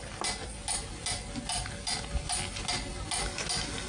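A run of light, sharp ticking clicks, about three to four a second and not quite even, some coming in close pairs.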